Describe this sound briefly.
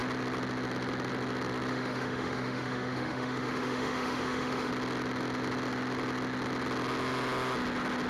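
Single-engine light aircraft's engine and propeller droning steadily in flight, with wind rushing over the microphone.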